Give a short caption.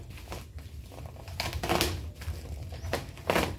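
Black plastic parcel wrapping being slit with a box cutter and pulled off, crinkling and tearing in irregular bursts.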